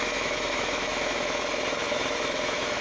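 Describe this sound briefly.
Electric hand mixer running steadily, its beaters whipping a creamy mixture in a bowl.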